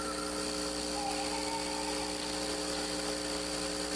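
Steady electrical hum from a live handheld microphone and sound system, several even tones over faint room noise.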